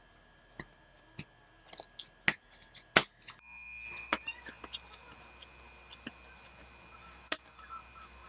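Hands kneading oiled bread dough on a tabletop: irregular sticky clicks, small slaps and knocks as the dough is pressed and turned, a few louder ones between two and four seconds in.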